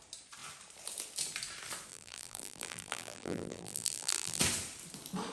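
Macaws cracking and picking through seed mix in a metal dish: a run of small clicks and crunches. Three brief animal calls come between about three and a half and five and a half seconds in.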